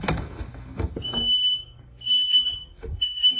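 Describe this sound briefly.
Kidde smoke alarm sounding in alarm, a shrill beep repeated in groups of three with a pause between, set off by aerosol test smoke in its sensing chamber.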